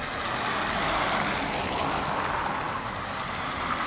Soundscapes > Urban
car sound 9
Car with studded tires recorded on phone